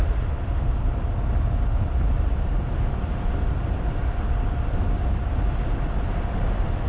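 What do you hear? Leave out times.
Homemade 3000-watt electric bike at high speed: heavy wind rush and road rumble, with a steady high whine from the electric motor that sinks slightly in pitch as the bike eases off a little.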